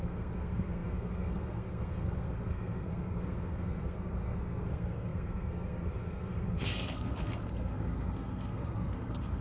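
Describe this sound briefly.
Steady low hum in the car's cabin.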